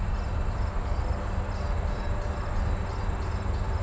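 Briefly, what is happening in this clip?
Insects chirring in the grass.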